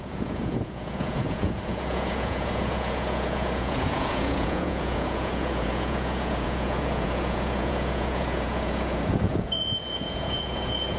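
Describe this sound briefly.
Diesel telehandler engine running steadily.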